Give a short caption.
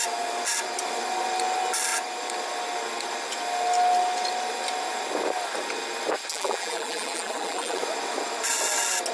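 Short bursts of electric welding on a steel car frame.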